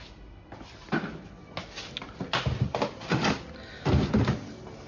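Soft-drink bottles and cans being packed into a plastic tote: a string of irregular knocks and clunks, loudest about four seconds in.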